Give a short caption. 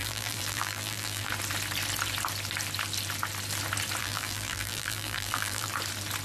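Egg-and-flour-coated chicken drumsticks deep-frying in hot oil in a pan.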